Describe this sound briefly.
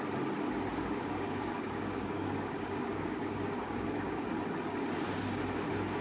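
Steady background noise with a low hum, and a few faint ticks.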